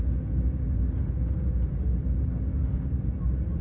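Steady cabin noise inside an Embraer E195 jetliner in flight: a low roar of airflow and turbofan engines with a steady hum under it.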